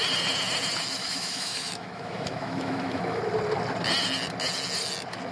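Suzuki DF90A outboard motor running steadily under a high mechanical whirring of line-winding gear. The whirring comes in two stretches, one lasting about two seconds and a shorter one near the end, as a lake trout is brought up from about 90 feet.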